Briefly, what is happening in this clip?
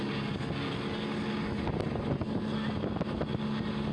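Outboard motor running steadily at speed, pushing a small motorboat, with water rushing past the hull and wind on the microphone.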